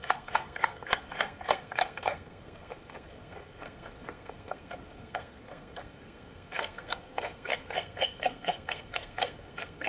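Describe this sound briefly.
A hand tool scraping over the hardened CA-glued break of a carbon fibre model-plane fuselage, smoothing the bumps.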